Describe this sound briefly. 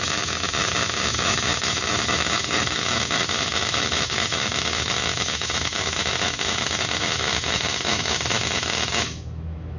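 Wire-feed welder arc on steel.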